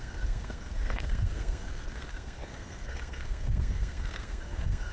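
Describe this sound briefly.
Outdoor ambience while walking on a woodland path.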